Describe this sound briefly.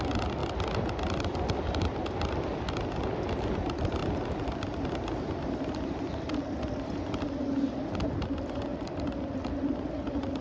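Steady rumble of a bicycle ride: wind on the microphone and tyres rolling on pavement.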